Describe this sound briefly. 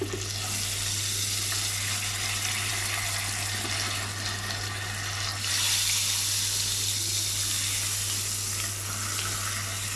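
Butter sizzling and foaming as it melts into hot caramelised sugar in a nonstick pan, stirred with a silicone spatula. A small tap comes as the butter goes in.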